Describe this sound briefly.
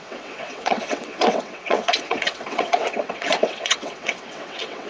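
Spoon clicking and scraping inside a foil Mountain House freeze-dried meal pouch as food is eaten from it.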